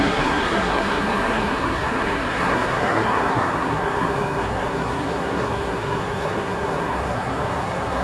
Berlin: Vermessungspunkt Friedelstraße / Maybachufer - Klangvermessung Kreuzkölln ::: 09.11.2012 ::: 01:32